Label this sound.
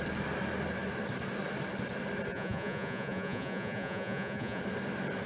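computer mouse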